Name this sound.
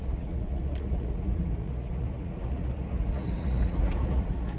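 wind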